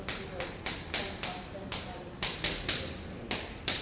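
Chalk writing on a blackboard: about a dozen sharp, irregular taps and clicks as the chalk strikes the board, forming letters of an equation.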